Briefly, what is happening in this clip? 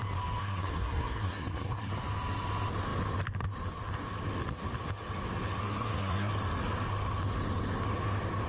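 Helicopter rotor and engine noise running loud and steady, with wind rushing over the microphone.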